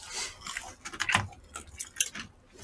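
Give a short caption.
Eating sounds: chewing.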